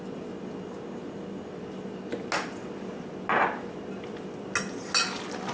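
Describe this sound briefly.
Utensil clinks and scrapes against a glass mixing bowl while a jackfruit salad is seasoned and stirred. A few sharp single knocks come first.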